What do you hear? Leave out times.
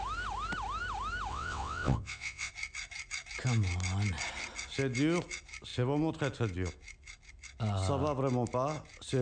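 Police car siren in a fast yelp.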